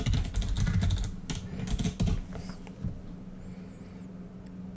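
Typing on a computer keyboard: a quick run of keystrokes for about two seconds, ending in one sharper click, then only a faint steady hum.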